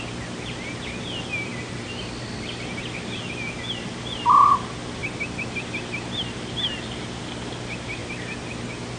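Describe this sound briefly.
Wild birds chirping in a dense chorus.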